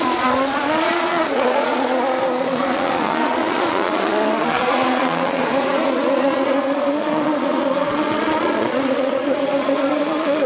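Several Buggy1600 autocross buggies racing together at high revs, their overlapping engine notes rising and dropping in pitch as they accelerate and lift.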